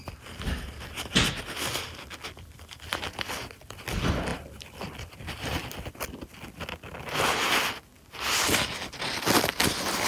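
Irregular rustling and crinkling: hands and a paper towel shifting as a baby bird is handled, with small clicks and rubs.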